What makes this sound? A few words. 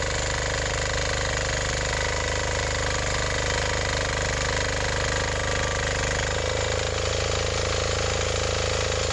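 power tiller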